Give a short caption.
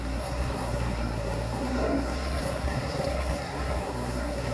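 Diesel engine of heavy earthmoving machinery running steadily.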